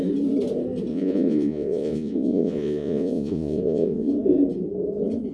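Several racing pigeon cocks cooing to their hens in the nest boxes, many low coos overlapping with no break: widowhood cocks calling the hens.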